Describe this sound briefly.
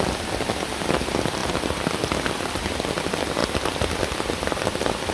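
Rain falling steadily, a dense patter of many small drops.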